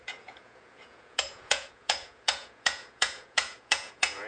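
Hammer striking a steel pickle-fork wedge driven into a Johnson 40 hp outboard's lower unit to pry the corroded gearcase apart. Sharp metallic strikes with a ringing clink begin about one and a half seconds in and repeat steadily, about three a second, roughly ten in all.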